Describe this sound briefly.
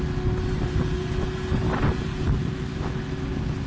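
CIFA truck-mounted concrete pump running steadily during a concrete pour, with a steady hum, under wind buffeting the microphone. A couple of brief knocks stand out.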